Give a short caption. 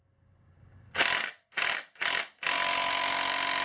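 Cordless impact gun hammering on a tight engine bolt that does not break loose.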